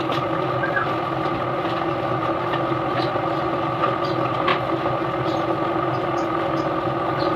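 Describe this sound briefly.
Broom sweeping a tiled floor.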